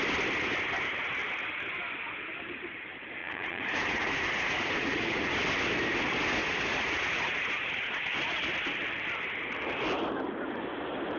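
Surf breaking and washing up a sandy shore, a loud steady rush that eases briefly about three seconds in and then comes back.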